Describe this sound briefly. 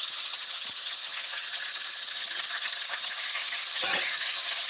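A scored pork belly slab frying in an oiled nonstick pan: a steady, loud sizzle of meat in hot fat, with a few faint knocks as it is moved about.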